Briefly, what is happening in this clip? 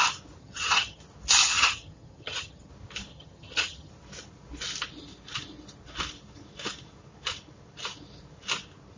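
Close-up crunching of potato chips being chewed with the mouth closed.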